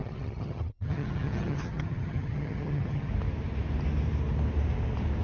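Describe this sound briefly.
Wind buffeting the phone's microphone.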